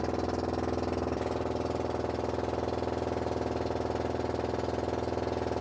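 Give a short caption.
Small motorboat engine running steadily while under way, heard from on board.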